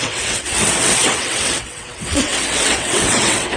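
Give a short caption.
Plastic air-pillow packing crinkling and cardboard flaps scraping as a large shipping carton is opened and unpacked by hand, in uneven spells with a few sharp knocks.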